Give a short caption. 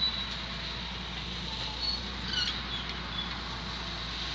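Engine of a heavy earth-moving machine running steadily, a low rumble under a constant hum, with short high chirps over it.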